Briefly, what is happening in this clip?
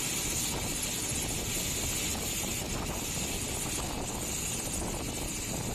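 Helicopter running on the ground with its main rotor turning: a loud, steady engine and rotor noise with rapid blade chop.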